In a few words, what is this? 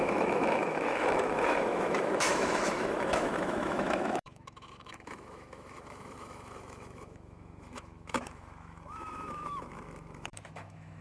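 skateboard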